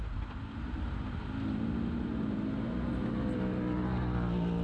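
Can-Am X3 XRC Turbo side-by-side's turbocharged three-cylinder engine running under way on sand; the engine note eases off about half a second in, then picks up again, wavering, before holding a steady pitch.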